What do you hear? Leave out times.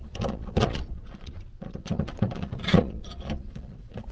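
Screwdriver turned by hand, mounting a furnace hot surface ignitor.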